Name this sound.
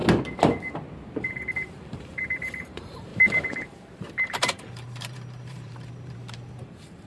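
car chime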